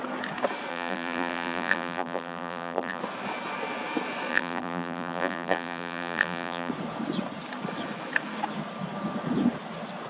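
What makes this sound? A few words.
zoom motor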